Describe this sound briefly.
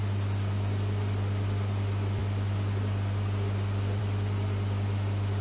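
Steady low electrical hum with a constant hiss, typical of running aquarium equipment such as a pump.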